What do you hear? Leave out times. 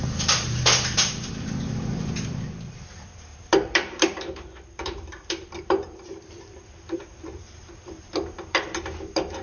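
Mechanic's hand tools at work under a truck: a ratchet wrench clicking in short runs, with scattered metal clinks and knocks, over a faint steady hum.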